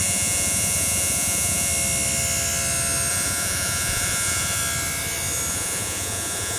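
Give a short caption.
Steady electric buzz from a small liquid-circulation pump and an ultrasonic transducer running in a beaker of water, with a low hum and several steady high tones.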